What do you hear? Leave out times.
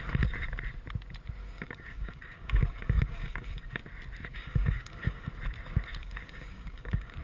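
Skis running fast through deep powder snow: a steady rush of wind and snow hiss on the microphone, broken by frequent dull low thumps.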